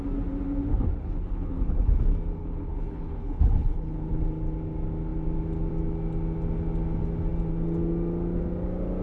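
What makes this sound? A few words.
car engine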